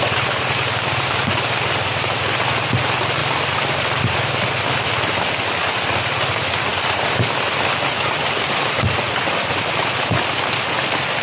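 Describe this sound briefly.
Steady rain falling on dense foliage.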